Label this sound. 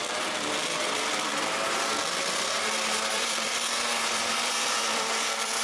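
snowmobile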